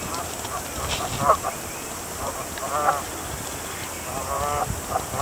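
Distant geese honking, a few calls at a time, every second or two.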